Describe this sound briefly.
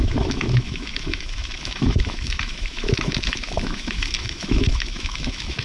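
Underwater reef ambience heard through a camera housing: a steady scatter of sharp clicks and crackles over low, surging rumbles of moving water.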